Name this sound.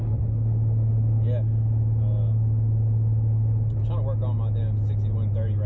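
car engine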